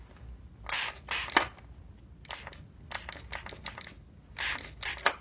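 Hand spray bottle spritzing water, about six short sprays in loose pairs, each a brief hiss, onto the roots of succulent cuttings in a small plastic cup.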